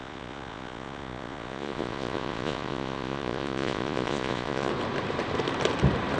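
Hard-shell wheeled suitcase pulled over paving stones, its small wheels rattling and clicking over the joints, with one heavy thump about five and a half seconds in.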